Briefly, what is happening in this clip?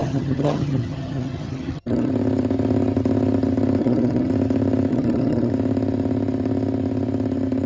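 Moto3 racing motorcycles with GPR exhausts (250 cc single-cylinder four-strokes). First, bikes at high revs pass by several times, the pitch rising and falling with each pass.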